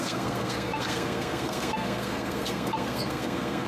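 A steady low hum with a short, sharp beep or tick about once a second, evenly spaced like a clock.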